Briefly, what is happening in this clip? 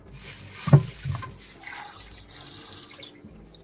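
Water running from a kitchen tap into a sink, with two clunks of something handled under it.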